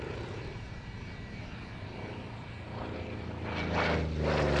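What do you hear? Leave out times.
World War II Navy radial-engine propeller warbirds making three low fly-bys. Each engine sound swells and drops in pitch as the plane passes.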